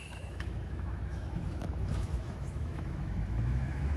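A steady high insect buzz from the roadside forest stops about half a second in. After that a low road-traffic rumble grows steadily louder as a vehicle approaches on the road.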